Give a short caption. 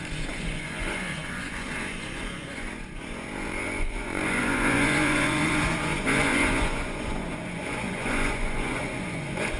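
Motocross bike engine heard from an onboard camera, revving up and dropping back again and again as the rider accelerates down straights and backs off for corners.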